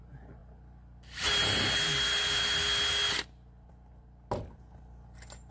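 Yellow-and-black DeWalt cordless drill/driver running at a steady speed for about two seconds, driving a screw through a stovepipe boot's metal flange into wood, with an even whine; it stops abruptly, and a single sharp click follows about a second later.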